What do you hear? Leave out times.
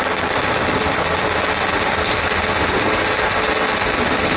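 TIG welding arc on a cast iron bracket, fed with cast iron filler rod.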